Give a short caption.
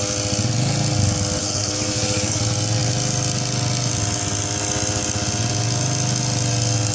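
A quad bike's engine running at low speed while it tows a sprayer, mixed with the steady running of the sprayer's small pump engine. The lower engine note rises and falls several times.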